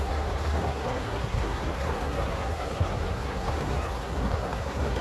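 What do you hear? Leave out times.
Shallow rocky stream running over and around stones in small riffles: a steady rush of flowing water.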